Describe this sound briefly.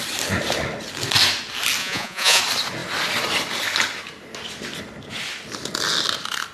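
White expanded polystyrene foam crunching and tearing as it is broken and worked by hand.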